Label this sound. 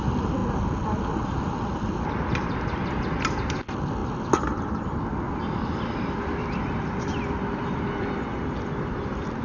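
ambient noise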